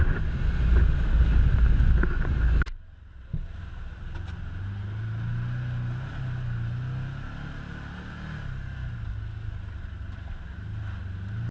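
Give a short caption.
Side-by-side UTV engine running steadily under way, with wind buffeting the microphone.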